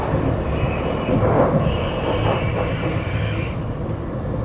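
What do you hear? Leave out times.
Passenger train cabin while running: a steady low rumble from the wheels on the track, with a high-pitched whine that comes and goes several times.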